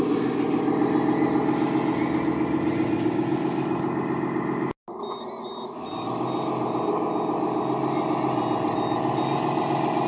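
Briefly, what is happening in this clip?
RC Volvo A40G articulated dump truck running steadily under load.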